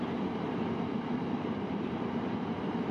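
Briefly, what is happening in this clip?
Heavy diesel engine running steadily with a low hum under a continuous rushing hiss, as fire apparatus and hose streams work at a burning rail car. The sound shifts abruptly several times.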